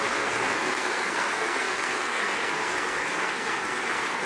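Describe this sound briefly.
A large audience applauding.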